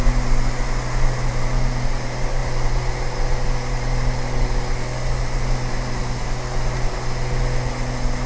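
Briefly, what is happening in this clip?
Beechcraft G58 Baron's twin six-cylinder piston engines and propellers in a steady drone, heard inside the cockpit in the climb.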